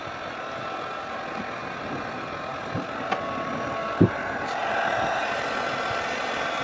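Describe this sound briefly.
Scattered handling clicks and rustles.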